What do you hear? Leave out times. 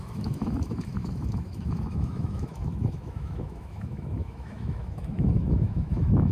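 Uneven low rumble of outdoor ambience beside a moored yacht.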